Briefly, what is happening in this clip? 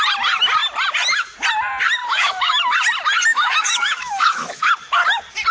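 Several small dogs barking and yapping nonstop at a cornered lizard, with many shrill, high-pitched barks overlapping.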